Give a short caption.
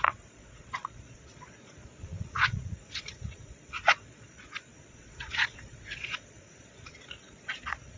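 Wild animal calls over a steady high insect drone.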